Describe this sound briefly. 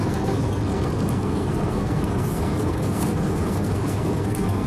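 Cabin noise inside an Airbus A380 landing.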